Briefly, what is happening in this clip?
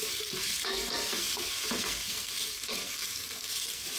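Sliced onions sizzling in hot oil in a wok, with a wooden spatula scraping and knocking against the pan several times as they are stirred.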